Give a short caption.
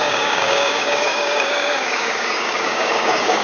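DeWalt cordless electric chainsaw running steadily and cutting wood in a chainsaw-mill setup.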